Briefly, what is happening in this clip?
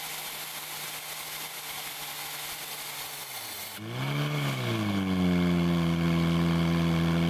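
Portable fire pump engine running at full throttle.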